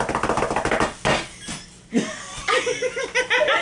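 A drum roll drummed rapidly with the hands on a table, many quick taps ending in one loud slap about a second in. Laughter follows near the end.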